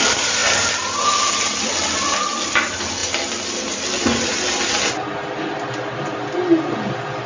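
Chopped onions hitting hot oil in a stainless steel kadai: a sudden loud sizzle for about five seconds, then a quieter sizzle with a spatula scraping and stirring in the pan.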